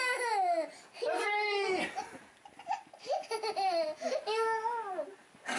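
A toddler laughing and squealing with delight in several bouts of high-pitched laughter that rises and falls in pitch.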